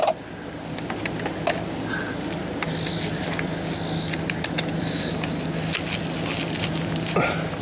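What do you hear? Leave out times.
Hand tools on the steel frame of a camper: irregular metal clicks and clinks as a wrench works at the mounting bolts of an old stabilizer jack to remove it.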